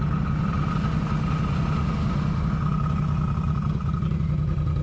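Can-Am ATV engines idling steadily at close range.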